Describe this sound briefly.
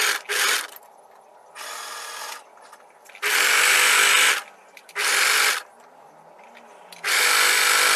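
Domestic sewing machine stitching a zigzag, starting and stopping.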